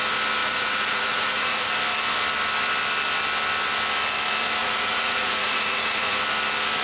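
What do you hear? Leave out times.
Steady flight-deck noise of an Airbus A319 in the climb: an even noise with a steady low hum and several faint steady tones, unchanging throughout.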